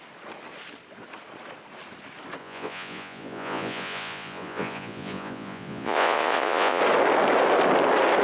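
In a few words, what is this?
wind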